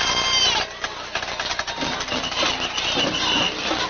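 Referee's pea whistle trilling for about a second near the end, blowing the play dead after the tackle pile-up, over voices from the crowd. Earlier, a held high tone cuts off under a second in.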